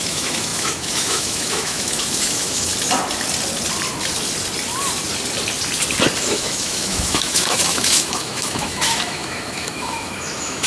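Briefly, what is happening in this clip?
Steady outdoor background hiss with scattered sharp clicks and knocks.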